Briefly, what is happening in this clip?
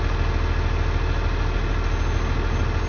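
Heavy vehicle engine running steadily under hay-bale loading work.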